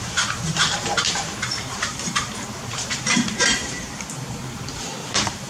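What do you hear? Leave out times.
Light clinks and taps of dishes and a metal serving pot's lid being handled, scattered irregularly.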